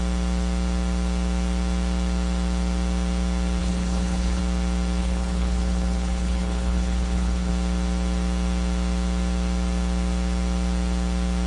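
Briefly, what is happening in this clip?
Steady electrical mains hum, a low buzz with a stack of even overtones, over faint hiss; no voice comes through.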